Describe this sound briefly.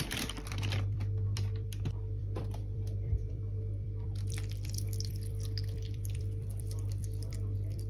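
Cereal hoops poured from a plastic bag into a bowl.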